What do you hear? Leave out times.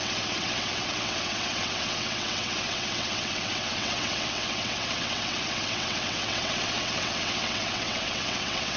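Tractor diesel engine running at a steady idle while a round bale is wrapped in film.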